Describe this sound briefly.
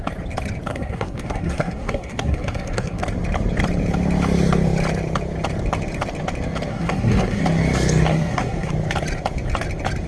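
A horse's hooves clip-clopping steadily on a paved road as it pulls a cart, with the rattle of the cart underneath.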